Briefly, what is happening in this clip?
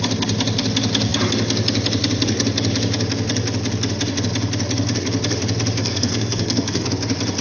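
Small home-built Stirling engine running steadily on the heat of a spirit-lamp flame, its moving parts making a fast, even mechanical clatter over a steady low hum.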